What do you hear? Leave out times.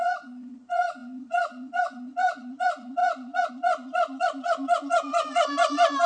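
Layered animal calls.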